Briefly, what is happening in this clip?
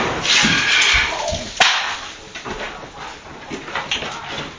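Drywall ceiling being ripped down by hand: a run of irregular sharp cracks and crunches as the gypsum board snaps and tears.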